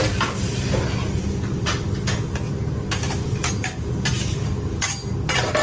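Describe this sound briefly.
Metal spatulas tapping, chopping and scraping on a steel flat-top grill.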